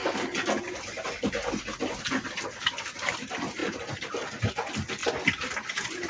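Piglets eating fresh-cut grass: faint, irregular crunching and rustling as they chew and nose through the pile.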